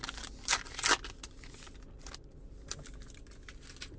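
Foil wrapper of a basketball card pack being torn open and crinkled: a few sharp crackles in the first second or so, then quieter rustling and light clicks as the cards are handled.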